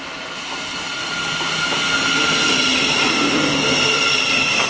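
Siemens Class 700 Desiro City electric multiple unit pulling into the platform to stop. It grows louder as it nears, then runs steadily past with a high steady whine.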